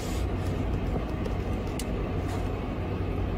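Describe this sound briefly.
Glossy magazine pages being turned and handled: a few short paper crackles and a soft rustle over a low steady hum.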